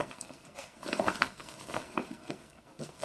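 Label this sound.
shopping bag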